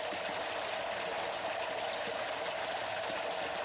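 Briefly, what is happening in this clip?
Water pouring steadily from a PVC pipe into an aquaponics fish tank, splashing and churning the surface.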